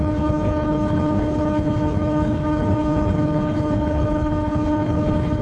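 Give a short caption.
Motor and propeller of a radio-controlled aircraft running at a steady throttle, heard from the onboard camera: a constant buzzing drone at one pitch over a steady low rushing noise.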